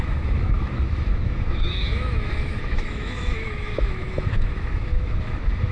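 Wind rushing over the microphone with a steady low rumble and a few faint clicks, as from a camera riding along a mountain bike trail.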